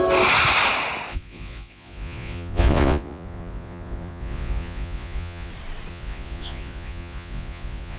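A rushing whoosh about half a second in and a shorter, sharper swish about two and a half seconds in, then a steady hiss with low rumble: wind on the microphone outdoors.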